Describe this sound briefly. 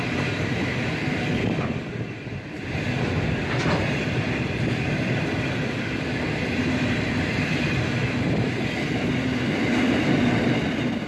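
A train running on the rails: a loud, steady rumble of wheels and running gear.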